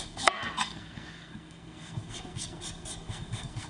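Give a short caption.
Chef's knife shaving the skin off an upright butternut squash in slow downward strokes.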